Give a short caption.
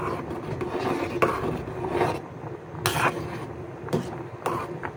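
A metal spoon stirring macaroni in boiling water, scraping and knocking irregularly against the bottom and sides of a metal pot to keep the pasta from sticking.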